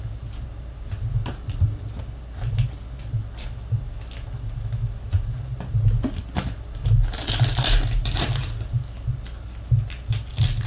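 Foil trading-card pack wrapper crinkling and tearing as it is opened, amid small clicks and taps of cards being handled. The crinkling is loudest about seven and a half seconds in and again near the end.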